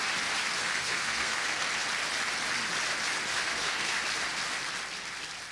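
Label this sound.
applause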